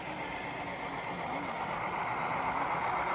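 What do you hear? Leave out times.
HO scale Union Pacific diesel model train running along layout track.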